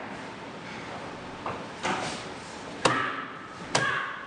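Sharp knocks and thuds of a staged fight on a wooden stage floor, with a closed umbrella being swung: five sudden impacts, roughly one a second, the first and the last two the loudest.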